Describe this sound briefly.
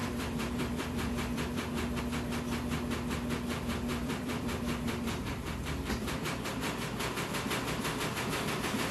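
Brastemp 14 kg top-load washing machine in its spin cycle, the drum spinning an unbalanced load of rugs and floor cloths.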